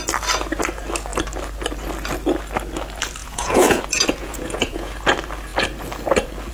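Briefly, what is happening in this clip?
Close-up eating sounds: a person biting and chewing battered fried food dipped in spicy tofu soup, with crunches and wet chewing at irregular intervals.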